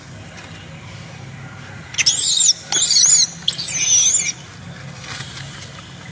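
Baby long-tailed macaque screaming: three shrill cries that rise and fall in pitch, starting about one and a half seconds in and ending around halfway through. It is the distress cry of an infant wanting milk that its mother will not let it nurse.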